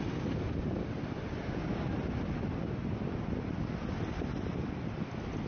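Steady wind noise buffeting the microphone, mixed with the rush of moving water.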